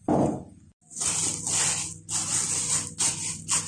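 A thump about a quarter of a second in, then a plastic freezer bag being handled, crinkling in a series of short rustles.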